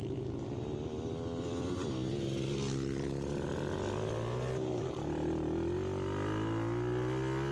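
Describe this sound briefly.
A small pit bike's engine running under throttle while riding.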